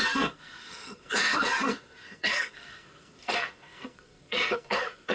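A young man in a coughing fit: about seven coughs, the first two long and drawn out, then short single coughs coming closer together near the end. The coughing is acted as the sign of an oncoming asthma attack.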